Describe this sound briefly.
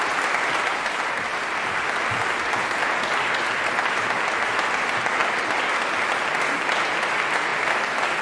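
Large concert audience applauding, a steady, unbroken sound of many hands clapping.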